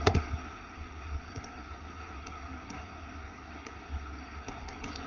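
Clicking of a computer mouse and keyboard while values are edited: a couple of sharp clicks close together near the start, then fainter scattered clicks, over a low steady hum.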